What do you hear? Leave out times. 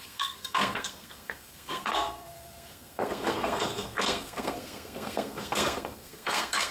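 Irregular metal-on-metal clinks and knocks of hand tools and bike parts being fitted during assembly.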